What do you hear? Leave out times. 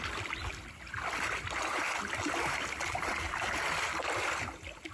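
Water lapping and splashing close by, swelling and fading several times.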